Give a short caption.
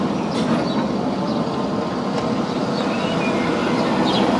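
Steady low rumble of distant city traffic.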